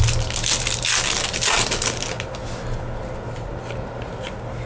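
2016-17 Upper Deck Artifacts hockey cards being handled: a few short rustles and scrapes of card against card in the first two seconds, then only faint ticks.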